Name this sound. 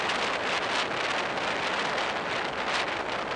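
wind noise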